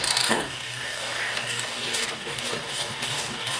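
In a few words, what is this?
power tool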